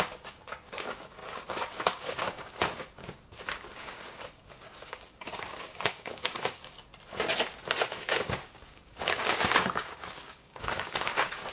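Paper padded mailer bag crinkling and crackling as it is cut open with scissors and crumpled back to free the box inside, in irregular bursts that are busiest about two thirds of the way through.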